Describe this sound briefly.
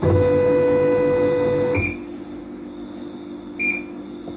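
CNY E900 computerized embroidery machine: its embroidery unit's motors whine steadily while moving the large hoop.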